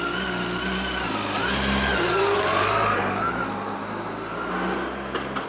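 A large touring motorcycle's engine pulling away and accelerating, its note rising in pitch about one and a half to two and a half seconds in, then fading as the bike rides off down the street.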